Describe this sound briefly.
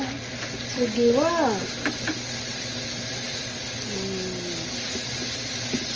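Diced onions and tomatoes sizzling as they sauté in a frying pan, stirred with a wooden spatula that scrapes and taps against the pan now and then.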